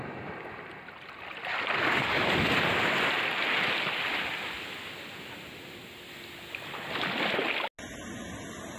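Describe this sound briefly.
Sea surf washing up a sandy beach.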